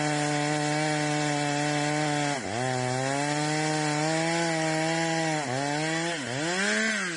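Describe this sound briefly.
Two-stroke chainsaw running at high revs while cutting into the trunk of a standing tree being felled. Its pitch dips a couple of times as it bogs in the cut.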